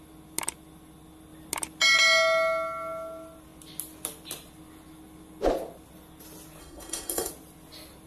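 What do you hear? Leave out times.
Welded wire mesh and metal tools clinking and knocking on a tile floor as the mesh is worked with pliers and a hammer.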